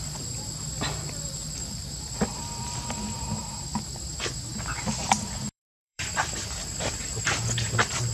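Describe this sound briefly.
Insects droning, a steady high-pitched whine.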